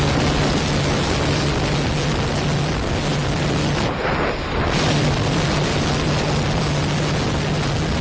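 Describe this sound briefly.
Motorcycle engine running at steady high revs through a top-speed run, with heavy wind rushing over the microphone.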